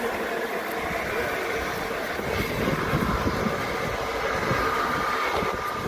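Jet engines of an Azores Airlines Airbus A321neo running as it taxis and turns onto the runway: a steady rumble, with a thin whine coming through about four and a half seconds in.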